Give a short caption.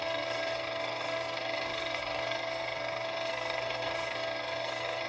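Steady machine hum, like a small motor running, with several held tones.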